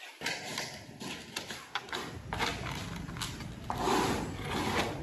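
A steel rebar rod scraping and knocking against a stone tile on a wooden plank: rough grating strokes with sharp knocks every second or so, growing louder and denser near the end.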